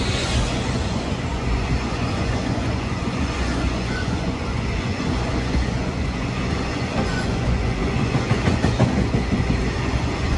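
Train running along the track: a steady rumble of wheels on rails, a little louder for a moment about two-thirds of the way through.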